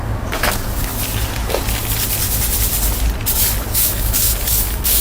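Potting soil and bark chips being rubbed and shaken through a stainless steel mesh sieve by a gloved hand: a dry scratchy rustle, turning into a run of quick repeated rustles, about three a second, in the second half.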